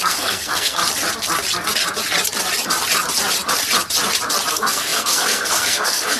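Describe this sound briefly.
Wet squelching and clicking of marinated pork pieces being kneaded by hand in a plastic bowl.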